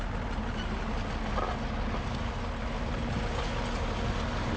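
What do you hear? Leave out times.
1968 Massey Ferguson 135's 2.5-litre three-cylinder diesel engine running steadily.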